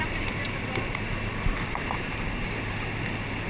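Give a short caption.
Steady rush of choppy river water around an inflatable raft.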